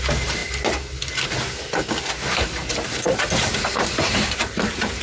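Footsteps scuffing and knocking on stone steps and earthen floor in a narrow underground tunnel, irregular, about one every second or less.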